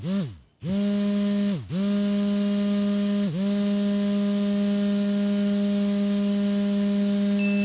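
Small DC motor of a homemade fan on a toy tractor's trailer, switched on in two quick blips that spin up and die away, then running with a steady hum from about half a second in. Its speed sags sharply about one and a half seconds in and briefly again about three seconds in, then holds steady.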